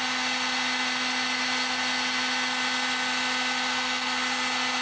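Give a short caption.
Heat gun running steadily, a constant motor hum over a rush of blown air.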